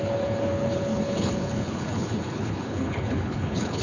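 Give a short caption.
Tram standing at a stop with its onboard equipment running as a steady hum.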